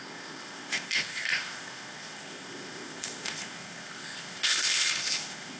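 Handling a plastic camera lens cleaning pen: a few sharp plastic clicks as its parts are worked and the cap comes off, then a brief crinkle of a clear plastic zip bag about four and a half seconds in.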